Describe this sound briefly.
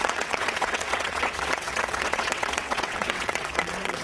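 Audience and panel applauding after a speech.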